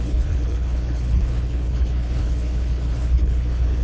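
A steady low hum, unchanging in pitch and level, with a faint even hiss over it.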